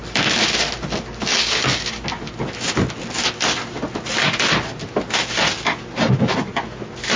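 Cracked windshield glass on a Triumph TR6 crackling and scraping as it is pried and broken out of its frame with a hand tool: an irregular run of sharp cracks and short scrapes.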